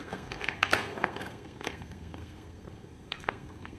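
Crackly clicks from a snack bag being handled and caramel popcorn being picked out and eaten, densest in the first two seconds, with a few more near the end.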